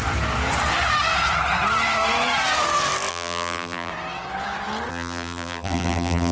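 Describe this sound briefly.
Drift cars sliding around a track, engines revving up and down against tyre squeal.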